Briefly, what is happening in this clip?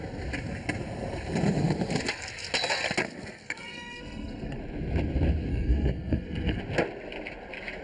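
Skateboard wheels rolling on concrete, broken by sharp clacks of the board popping and landing, over two shots.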